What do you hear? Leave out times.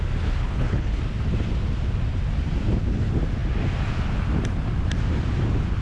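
Wind buffeting the microphone over water rushing and splashing along the hull of a sailboat under way through choppy water, a loud, steady noise.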